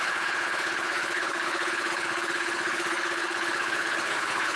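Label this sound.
motorcycle engine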